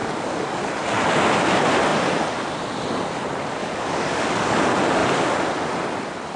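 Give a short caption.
Ocean surf breaking on a shore, the wash of the waves swelling and easing in slow surges.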